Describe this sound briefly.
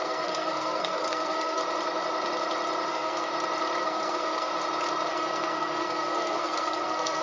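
Wheeler-Rex 6590 gear-driven pipe threading machine running steadily while its die head cuts a thread on the pipe, with a constant gear whine over the machine's mechanical clatter.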